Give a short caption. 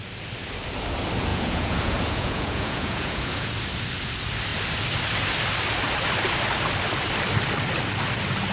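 Ocean surf.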